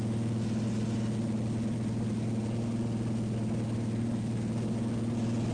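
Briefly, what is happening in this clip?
Floatplane's propeller engine running with a steady low drone as the plane taxis on the water, heard from inside the cabin.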